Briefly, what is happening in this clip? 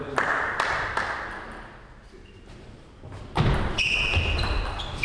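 Table tennis rally: the celluloid ball clicking sharply and repeatedly off the bats and the table.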